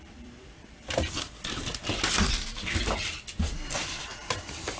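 Rustling and crinkling of material being handled, with a few soft bumps, starting about a second in.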